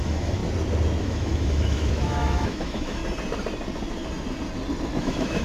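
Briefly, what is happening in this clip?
A train passing.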